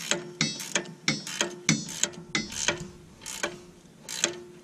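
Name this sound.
ratchet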